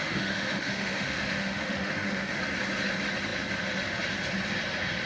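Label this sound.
engine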